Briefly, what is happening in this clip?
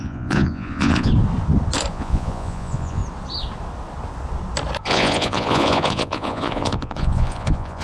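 Irregular knocks, clunks and scrapes of stones and slate being handled and set down, with footsteps on gravel.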